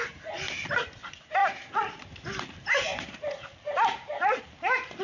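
German Shepherd barking rapidly and continuously, about two to three sharp barks a second, as it lunges at a decoy during protection bitework.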